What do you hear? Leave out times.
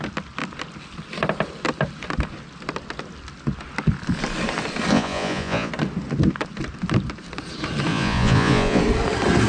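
Rain pattering.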